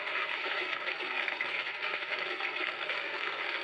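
Studio audience applauding steadily, on old television archive sound.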